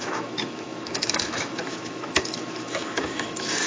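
Small plastic clicks and taps as toy plastic blocks are handled and fitted onto a clear plastic stand, with a short rustle near the end.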